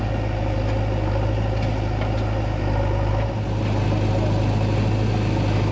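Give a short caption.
Diesel engines of farm tractors and a JCB 3DX backhoe loader idling, a steady low drone.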